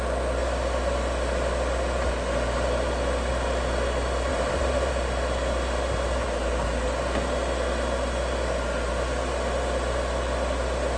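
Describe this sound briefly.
Boat travel lift's engine and hydraulic drive running steadily while it holds a catamaran in its slings: a constant mechanical drone with several steady tones.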